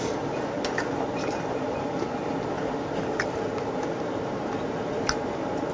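Freshwater eel sizzling faintly on a wire grill over a tabletop burner, with a few light, sharp clicks of metal tongs on the grill.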